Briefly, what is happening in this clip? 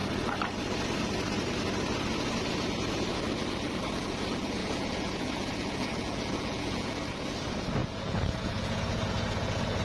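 Engine of a homemade circular-saw bench running steadily, driving the large saw blade between cuts.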